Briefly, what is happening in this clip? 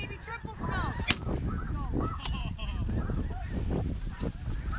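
A flock of snow geese calling overhead, a dense chorus of high, yelping honks.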